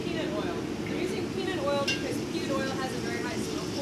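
Eggplant frying in hot oil in a pan: a steady sizzle under a person's voice.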